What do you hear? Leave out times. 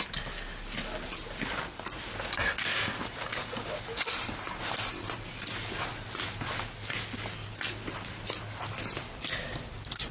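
Hands kneading dough in a large metal bowl: irregular short clicks and rustles.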